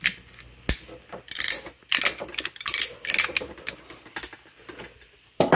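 RJ45 crimping tool pressing a plug onto a network cable: one sharp click about a second in, then a run of short, scratchy mechanical clicks over the next few seconds as the tool is worked.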